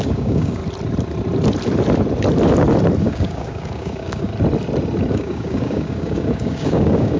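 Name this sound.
wind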